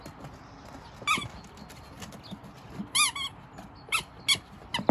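A squeaky rubber ball toy squeaking in several short, high-pitched squeaks at irregular intervals as a Pomeranian bites it.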